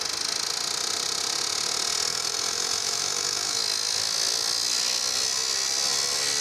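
Four fuel injectors pulsing on an injector test bench during a flow-equalization check. Their rapid clicking has merged into a buzz whose pitch slowly rises as the bench raises the pulse rate, over a steady hiss of fuel spraying into the glass measuring tubes.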